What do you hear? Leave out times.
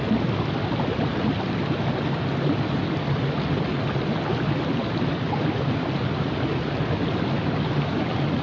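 The Virgin River flowing: a steady, even rush of running water.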